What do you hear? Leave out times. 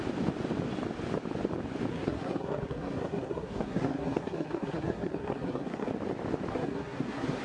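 Ocean surf breaking in a continuous rush, with wind buffeting the microphone.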